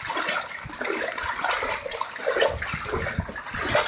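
Floodwater sloshing and splashing as someone wades through it, with a low rumble about three seconds in.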